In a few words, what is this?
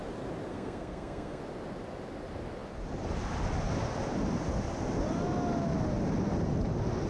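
ocean surf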